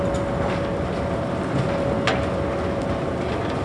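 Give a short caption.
O&K bucket-wheel excavator 258 at work: the bucket wheel turning and its buckets tipping earth onto the chute, a steady mechanical drone with a constant hum. Scattered knocks and clatter of falling earth and steel run through it.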